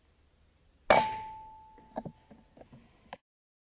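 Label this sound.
air rifle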